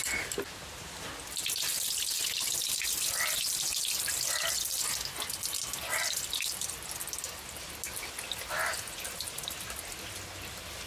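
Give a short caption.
Water splashing and dripping in a steel bowl as food is rinsed by hand.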